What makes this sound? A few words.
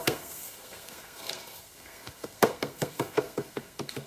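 knocking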